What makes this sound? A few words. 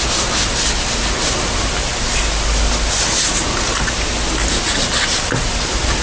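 pencil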